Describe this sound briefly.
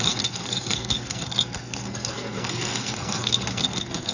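Metal medals clinking and rattling in a coin-pusher medal game, with short high beeps now and then over a steady low hum.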